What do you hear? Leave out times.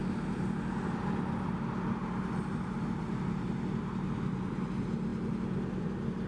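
A steady engine drone at one unchanging pitch over constant rolling and road noise, as a slow freight train of centerbeam flatcars and boxcars passes.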